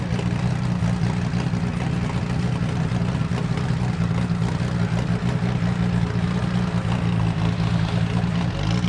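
Porsche 911 GT1 Evo's twin-turbo flat-six racing engine idling steadily and loudly, with the revs rising briefly near the end.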